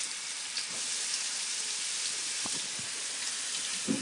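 Banana slices deep-frying in hot oil in a saucepan: a steady sizzle with scattered small crackles and pops.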